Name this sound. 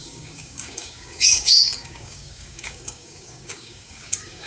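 bird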